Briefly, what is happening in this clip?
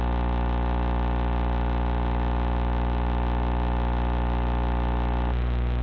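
Steady, loud drone of a small FPV aircraft's electric motors running under constant power, holding one pitch with many overtones.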